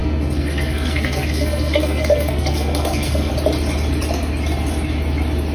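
Wine poured from a bottle into a stemmed wine glass, a steady stream of liquid filling the glass.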